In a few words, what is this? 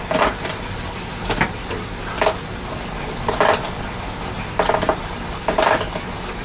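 frog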